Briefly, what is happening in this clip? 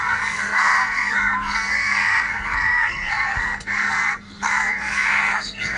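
A flock of house crows cawing loudly and continuously, many calls overlapping, with only a few brief breaks.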